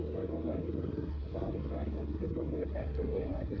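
Kawasaki Ninja ZX-10R's inline-four engine running steadily at low revs as the bike rolls slowly, its note shifting about a second in. A man's voice comes over the engine in the second half.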